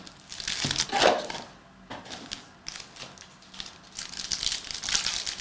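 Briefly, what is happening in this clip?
Foil wrappers of Panini Mosaic basketball card packs crinkling and tearing as packs are ripped open, in several bursts of rustling.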